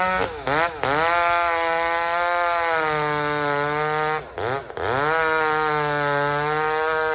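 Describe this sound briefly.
Two-stroke Dolmar chainsaw, just fitted with a freshly hand-filed worn chain, revving up and held at high revs in two long runs.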